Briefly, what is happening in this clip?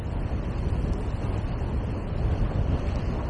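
Wind buffeting a shoulder-mounted camera's microphone while cycling: a low rumble that swells and dips with the riding, over the lighter hiss of bicycle tyres rolling on wet asphalt.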